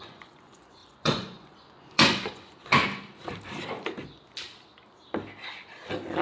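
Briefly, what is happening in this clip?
Kitchen food-preparation sounds: irregular knocks and taps of utensils and food being handled, with some rubbing in between.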